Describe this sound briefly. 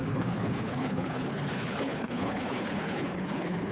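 A pack of midget race cars running together around an indoor dirt oval, several engines at high revs whose pitches rise and fall as the cars come off and onto the throttle through the turns, in an enclosed arena.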